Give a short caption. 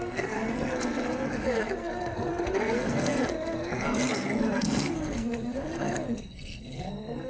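Brushed 550-size electric motor and geared drivetrain of a 1/10 RC rock crawler whining, its pitch rising and falling as the throttle is worked over rock. A few scrapes of tyres on stone are mixed in.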